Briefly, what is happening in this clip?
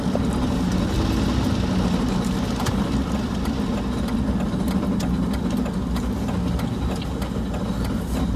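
2001 Dodge Dakota pickup under way, heard from inside the cab: a steady engine and road rumble with a few faint sharp ticks.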